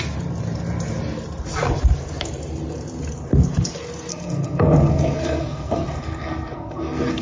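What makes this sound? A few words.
sink tap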